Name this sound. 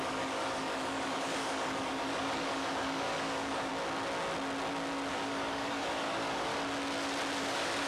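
powerboat engine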